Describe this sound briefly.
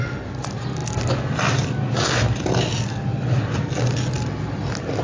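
Molded blocks of dry yellow sand crumbled by hand.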